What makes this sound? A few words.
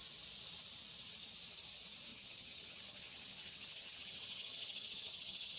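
insects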